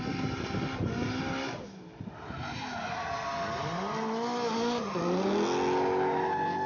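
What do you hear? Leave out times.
Two drift cars, one a Nissan 200SX, sliding in tandem with engines revving hard and falling back again and again, with tyre squeal and skidding.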